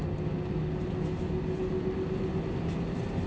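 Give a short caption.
Jet airliner heard from inside the cabin while taxiing: steady engine drone over a low rumble.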